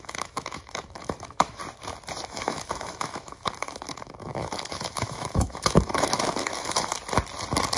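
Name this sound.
plastic bag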